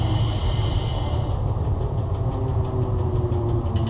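Running noise inside the cab of a BDZ class 45 locomotive on the move: a steady low hum, with a loud hiss for about the first second and a half and a fast regular ticking.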